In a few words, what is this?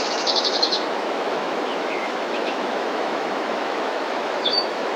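songbird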